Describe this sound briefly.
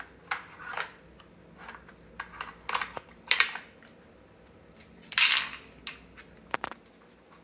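Hard plastic pieces of a dog treat puzzle clicking, knocking and scraping irregularly as a Scottish terrier noses and paws its sliding covers and bone-shaped lifters, with the dog crunching treats in between.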